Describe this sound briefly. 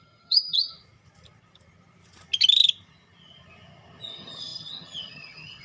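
Scaly-breasted bulbul (cucak bersisik) calling.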